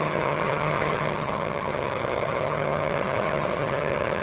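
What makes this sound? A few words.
fire truck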